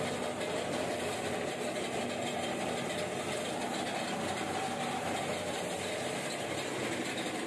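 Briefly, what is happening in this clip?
Home-built rubber-roll grain sheller running with grain passing between its rollers: a loud, steady mechanical rush with a steady hum through it.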